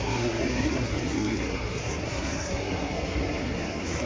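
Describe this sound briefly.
Kintetsu Minami-Osaka Line electric train running past the platform and slowing, its motor and gear whine falling steadily in pitch over the rumble of the wheels on the rails.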